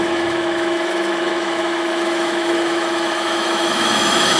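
Drill press running and drilling into a small metal bar held on its table, a steady machine whine with an unchanging pitch that grows a little louder near the end.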